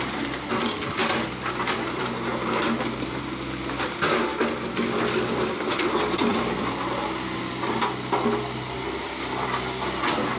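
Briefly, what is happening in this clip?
JCB tracked excavator's diesel engine running steadily under load while its bucket digs and scrapes through loose quarry rock, with rocks knocking and clattering throughout.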